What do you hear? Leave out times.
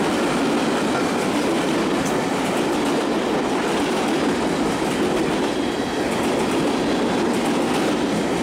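Freight train of tank cars rolling past close by: a steady rumble of steel wheels running on the rails, with no horn.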